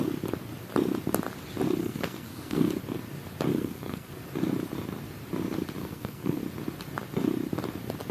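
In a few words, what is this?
cat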